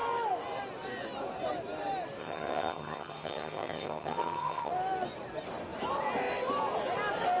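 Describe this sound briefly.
Spectators chatting and calling out over one another in the stands of a football game.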